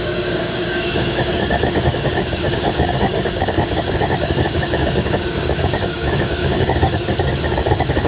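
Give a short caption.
Homemade waste oil burner firing, its oil fed by a pressure washer pump.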